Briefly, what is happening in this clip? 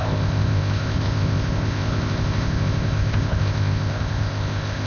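Engine of an old Case tractor backhoe-loader running steadily while the backhoe digs.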